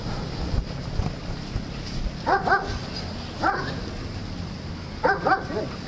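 Dogs at play barking: several short barks, the first about two and a half seconds in, then again at about four, five and a half and near the end, over a steady low rumble.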